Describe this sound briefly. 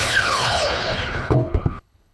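DeWalt sliding compound miter saw cutting a pine 2x4.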